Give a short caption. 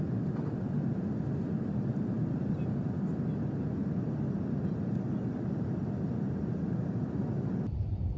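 Steady roar of an Airbus A350-900 in flight, airflow and its Rolls-Royce Trent XWB engines heard inside the cabin at the window seat.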